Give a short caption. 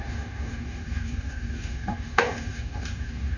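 Wooden stir stick scraping the last of the epoxy resin out of a plastic cup: faint, scattered scrapes and light taps over a low steady hum.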